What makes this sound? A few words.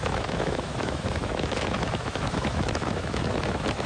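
dune buggy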